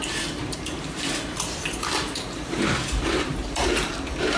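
Spoon and chopsticks clicking and scraping against porcelain serving plates while food is taken, with a sharper clink a little before the end.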